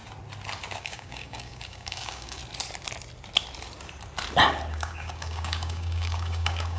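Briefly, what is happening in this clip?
Plastic wrapping crinkling and rustling in short bursts as small packets are unwrapped by hand.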